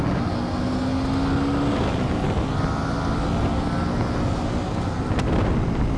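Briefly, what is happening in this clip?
Motorcycle engine running while riding, under heavy wind and road noise.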